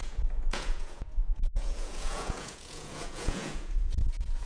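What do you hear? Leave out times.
A cardboard box being opened and its packing handled: a series of short scraping, rustling swishes with a few knocks.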